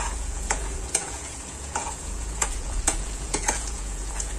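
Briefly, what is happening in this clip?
A steel ladle stirring and scraping chicken korma with whisked curd in a non-stick kadai, giving irregular clicks and scrapes against the pan over a soft steady sizzle. The curd is being fried on high heat while stirred so that it does not split.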